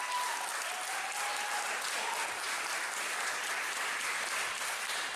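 Audience applauding steadily, with a few held high calls or whistles over the clapping in the first two seconds.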